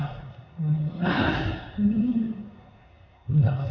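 A woman lets out a loud, breathy gasping cry into a close microphone, followed by a short low moan; a man's speech resumes near the end.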